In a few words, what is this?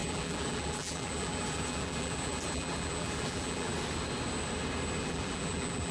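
room tone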